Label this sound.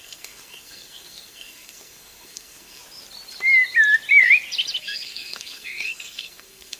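bird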